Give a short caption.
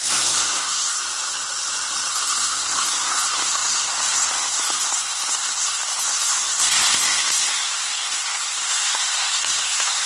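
Chunks of skin-on pork frying in a hot wok.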